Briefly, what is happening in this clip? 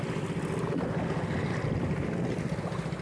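Wooden paddle dipping and splashing beside a small wooden boat on choppy sea, with water slapping the hull and a steady rumble of wind buffeting the microphone.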